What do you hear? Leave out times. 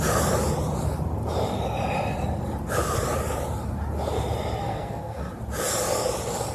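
A person's faint, forceful breathing.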